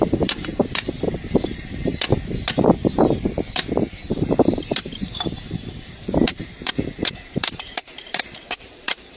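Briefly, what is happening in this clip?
A pointed steel spike jabbing and chipping at wet rock around an embedded crystal, a long series of sharp taps.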